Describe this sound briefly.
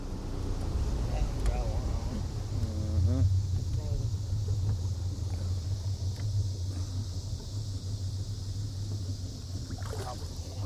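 Boat motor running steadily with a low rumble and hum as the aluminium boat moves along the river.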